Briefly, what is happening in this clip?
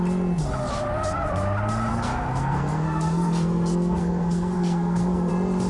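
Nissan 240SX S14's turbocharged SR20DET four-cylinder engine held high in the revs through a drift run, heard from inside the cabin, with tyre noise underneath.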